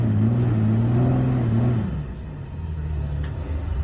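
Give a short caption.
Jeep Wrangler LJ rock crawler's engine pulling under load as it climbs a steep rock ledge.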